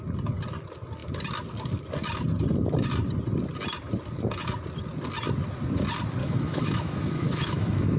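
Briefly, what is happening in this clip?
Wind and road rumble on a microphone riding on a moving bicycle's handlebars, with frequent sharp clicks and rattles from the bike.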